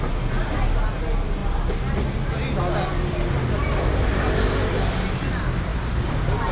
Jingu Ln., Sec., Changping Rd., Beitun Dist. - walking in the Street
Walking through the market
Taichung City, Taiwan, 22 March 2017